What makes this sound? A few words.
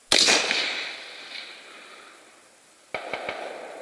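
rifle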